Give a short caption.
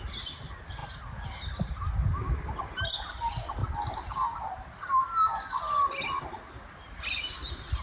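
A faint bush chorus of several wild birds: many short, high chirps with now and then a falling whistle, a few times.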